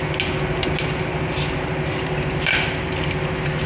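Corn kernels popping in a little oil in an aluminium pot, with the popping just beginning: a few scattered sharp pops, the loudest nearly two and a half seconds in, over a steady low hum.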